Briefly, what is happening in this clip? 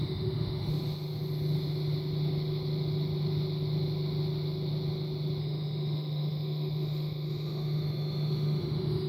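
Electric potter's wheel motor humming steadily while wet clay is worked by hand on the spinning wheelhead, with soft watery sounds from the clay.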